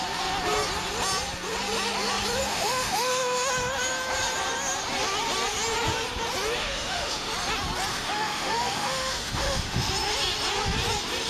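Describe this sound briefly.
Several nitro RC buggies' small glow engines running at high revs, their whining pitches overlapping and rising and falling as the drivers work the throttle.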